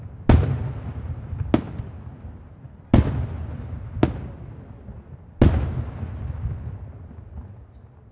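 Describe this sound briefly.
Bruscella Fireworks aerial shells bursting overhead.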